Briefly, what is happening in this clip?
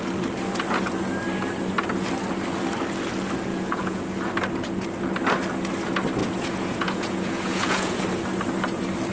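Lobster boat engine running steadily.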